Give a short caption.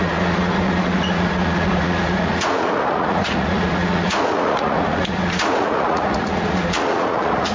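Glock 21 .45 ACP pistol fired at an indoor range: six sharp shots.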